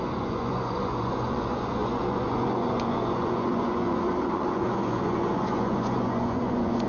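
CrossCountry Class 170 Turbostar diesel multiple unit drawing into the platform, its underfloor diesel engines giving a steady low drone with a few held tones, growing a little louder as the cab comes alongside. A few faint ticks are heard over it.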